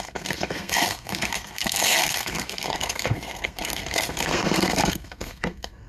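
A trading-card pack wrapper being torn open by hand: crinkling, ripping rustles over several seconds, giving way to fainter clicks as the cards are handled near the end.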